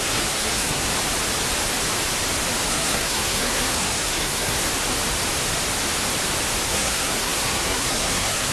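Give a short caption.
Steady, even hiss of pink noise, the masking layer of a subliminal affirmation track.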